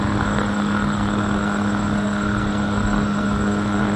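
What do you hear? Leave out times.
Electric motor and pusher propeller of an FX-79 flying-wing model plane droning at a steady pitch in cruising flight, picked up by an action camera mounted on the airframe, with wind rushing over it.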